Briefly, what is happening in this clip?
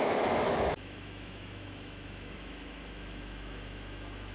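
Madrid Metro 7000-series train moving along the platform, its traction motor whine climbing in pitch in several rising tones as it picks up speed, growing loud over the wheel and rail noise.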